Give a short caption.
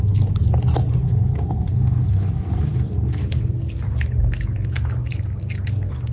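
A small dog gnawing on a chew bone: irregular wet crunches and clicks of teeth on the chew, over a steady low hum.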